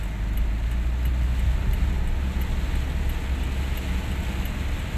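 Car driving on a wet road, heard from inside the cabin: a steady low rumble of engine and tyres with an even tyre hiss, and faint light ticks about twice a second.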